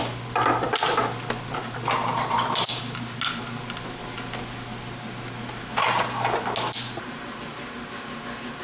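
Horizontal slatted window blinds being opened by their cord: the slats and cord clatter in a few short bursts of clicks and rattles, over a steady low hum that stops near the end.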